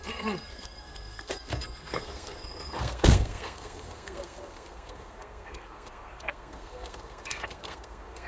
the sound of a hungarian taxi radio receiver and cash machine
international city scapes and social ambiences
Magyarország, European Union